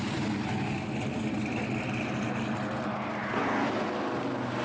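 Cars driving at highway speed: a steady engine drone under wind and tyre noise. The rush of noise grows louder about three and a half seconds in.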